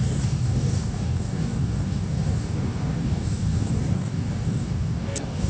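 Steady low rumble of outdoor background noise, with a single sharp click near the end.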